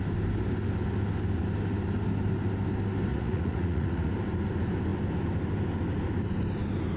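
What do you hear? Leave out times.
Heavy diesel engines of bulldozers and dump trucks running steadily.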